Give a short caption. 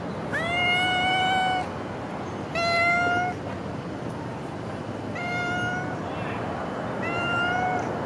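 Brown tabby stray cat meowing repeatedly.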